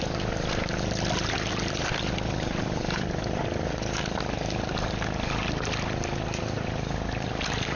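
A boat engine running steadily at an even low pitch, with scattered light clicks and taps over it.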